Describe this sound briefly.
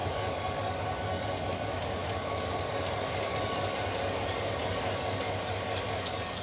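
EMD diesel engine of an HGMU30 locomotive running at idle: a steady, even hum.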